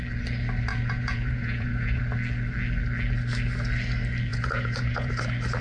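Steady low hum of a cup turner's small motor slowly rotating an epoxy-coated tumbler. Soft scattered clicks and ticks as gloved hands work a wooden stir stick and a plastic mixing cup, with one sharper click near four and a half seconds in.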